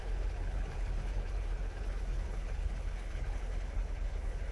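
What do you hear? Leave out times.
Heavy diesel big-rig trucks running close by in a slow convoy, a deep steady engine rumble.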